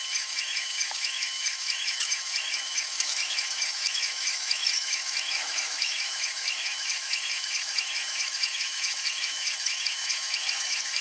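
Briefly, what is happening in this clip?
Flashforge 3D printer running a print: stepper motors whining and chirping in a quick repeating pattern over a steady high hum, with a few sharp clicks.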